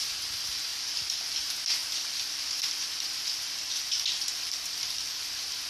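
Raindrops ticking irregularly against a window pane, over a faint steady hiss of rain. The sharpest tick comes a little over one and a half seconds in.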